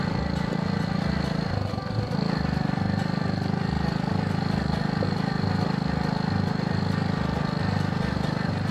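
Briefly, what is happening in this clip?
Honda ATC110 three-wheeler's single-cylinder four-stroke engine running steadily at low speed.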